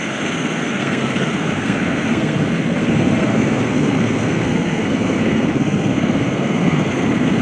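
Sukhoi Su-26's nine-cylinder Vedeneyev M-14P radial engine and propeller droning steadily as the plane manoeuvres overhead, growing a little louder near the end as it comes closer.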